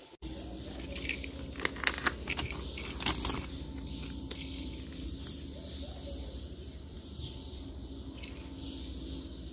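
Paper rustling and crackling as a sheet is handled, then a steady run of short repeated bird chirps, over a low steady hum.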